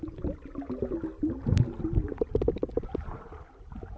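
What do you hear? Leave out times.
Muffled underwater sound picked up by a waterproof phone's microphone: irregular gurgling, bubbling surges of water.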